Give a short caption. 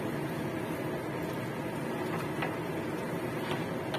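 Steady low hiss of a lidded wok on the stove, bok choy steaming in a little water under a glass lid.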